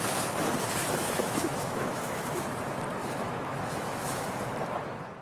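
Steady, even rushing outdoor noise, with one brief click a little under one and a half seconds in. It fades out just before the end.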